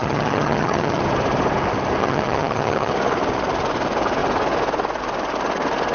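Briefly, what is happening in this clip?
Steady helicopter rotor and engine noise heard from aboard the helicopter. Over it come two held, chord-like blasts of a steam locomotive whistle.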